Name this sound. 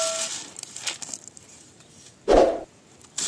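clang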